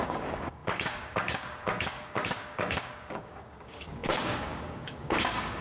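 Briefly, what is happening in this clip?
Hammer blows on wooden strapping boards being nailed in place.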